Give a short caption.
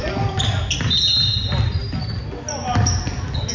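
Basketball bouncing on a gym's hardwood floor during play, repeated knocks echoing in a large hall, under indistinct voices of players and spectators.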